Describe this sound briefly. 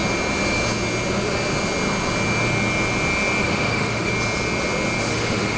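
Stopped electric metro train standing with its equipment running: a steady loud rushing noise with a constant high whine and a low hum underneath.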